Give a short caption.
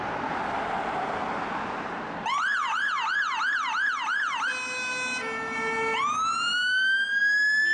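A fire engine's engine running in its bay, swelling and fading.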